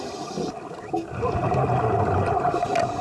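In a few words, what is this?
bubbles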